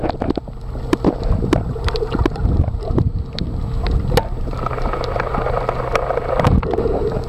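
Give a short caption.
Underwater sound picked up by a submerged camera.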